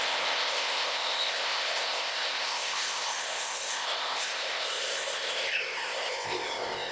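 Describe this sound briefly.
Porter-Cable miter saw running at full speed and cutting through a wooden board.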